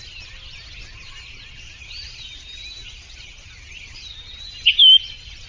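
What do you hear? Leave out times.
Birds chirping and calling.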